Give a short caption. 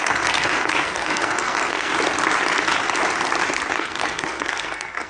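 Audience applauding.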